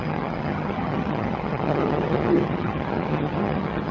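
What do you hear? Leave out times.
JR Kyushu 813-series electric train heard from inside its motor car, the Toshiba GTO VVVF inverter whining in several tones that rise slowly as the train accelerates.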